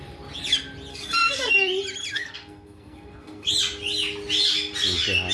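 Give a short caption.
Caiques calling: a run of high, quickly gliding parrot calls.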